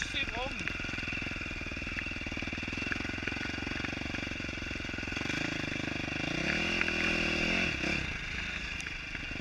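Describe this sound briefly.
KTM 450 SX-F single-cylinder four-stroke motocross engine being ridden hard, its pitch climbing and falling with each surge of throttle and gear change.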